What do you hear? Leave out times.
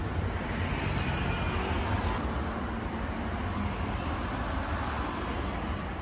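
Road traffic going by: cars passing in swells.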